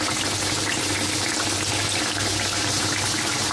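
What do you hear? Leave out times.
Yeast-dough doughnuts deep-frying in hot oil in a pan: a steady fizzing sizzle of fine crackles.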